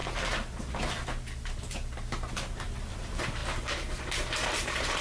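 Plastic bag of shredded mozzarella rustling and crinkling as it is handled, in scattered short rustles that grow louder about four seconds in.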